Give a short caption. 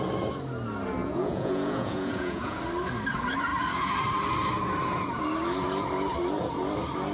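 A drift car's engine revving hard, its pitch rising and falling quickly as the driver works the throttle through the slide.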